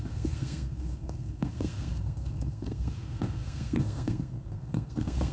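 Cardboard jigsaw puzzle pieces handled on a table: scattered light taps and clicks as the pieces are picked up, set down and pressed into the puzzle tray, over a low steady room hum.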